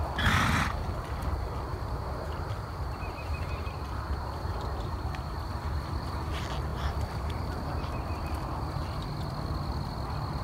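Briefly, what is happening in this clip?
A horse trotting under a rider on the sand of a riding arena.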